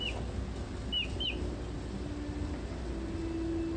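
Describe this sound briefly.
Baby Dominique chicks peeping faintly.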